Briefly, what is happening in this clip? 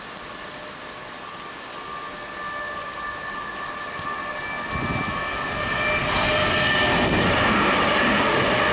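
Electric multiple-unit trains running through a station in rain.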